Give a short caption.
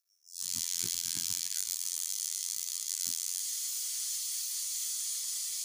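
Pressure cooker whistling.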